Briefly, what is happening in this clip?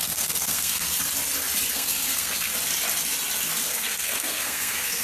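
Bathtub filling from the tap: a steady rush of running water pouring into the tub.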